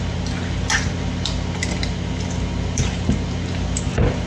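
A spoon stirring thick cream cheese and sour cream in a glass bowl: scattered soft clicks and squishes, with one louder knock against the bowl about four seconds in, over a steady low hum.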